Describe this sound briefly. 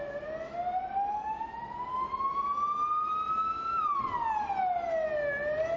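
Police van siren wailing.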